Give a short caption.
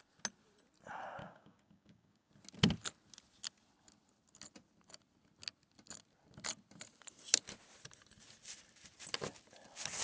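Screwdriver working at the screws of a brass doorknob: small, irregular metallic clicks and scrapes as the tip seats in and turns the screw heads.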